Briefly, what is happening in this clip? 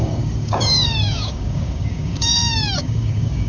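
Kitten meowing: four short, high cries, each falling in pitch.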